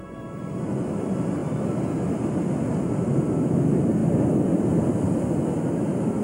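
Rough sea: waves breaking and washing onto a pebble beach, a steady, heavy rumbling wash that swells up over the first second.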